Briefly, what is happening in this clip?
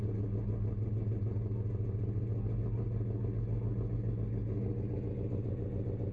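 1969 Dodge Coronet Super Bee's V8 running steadily through its exhaust, a loud, deep note held at an even engine speed without revving.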